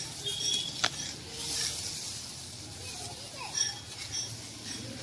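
Leaves and stems rustling as someone pushes slowly through undergrowth, with brushing against the microphone. Faint short bird chirps come and go, and there is one sharp click about half a second in.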